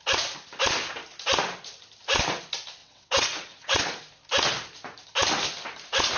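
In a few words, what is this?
airsoft gun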